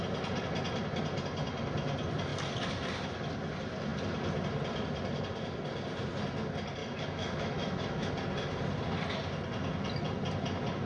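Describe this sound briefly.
Heavy demolition machinery at work: an engine running under a continuous dense clatter and crunch of breaking material.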